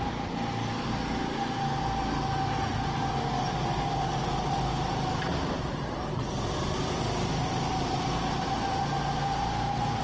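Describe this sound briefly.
Go-kart running around an indoor track, heard from the driver's seat: a steady whine that wavers slightly in pitch with speed, over a low rumble.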